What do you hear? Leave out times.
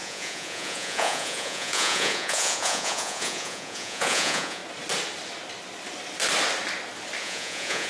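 Lego combat robots with spinning weapons hitting each other again and again.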